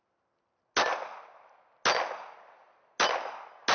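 Four shots from a Shadow Systems MR920 Elite 9mm pistol, the first three about a second apart and the last two closer together, each trailing off in a long echo. Hits on steel plate targets clang and ring.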